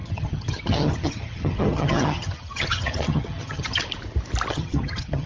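Puppies wading in shallow water in a plastic paddling pool, their paws making irregular small splashes and sloshes, with water dripping and trickling.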